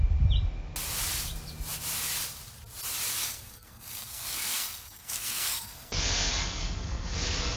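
Plastic-bristled broom sweeping fallen flower petals across grass: repeated swishing strokes, roughly one a second. A brief low thump about half a second in.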